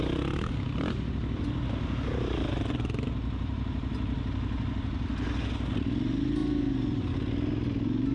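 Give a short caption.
Adventure motorcycle engine running as the bike moves off on a gravel track, its revs swelling and falling several times.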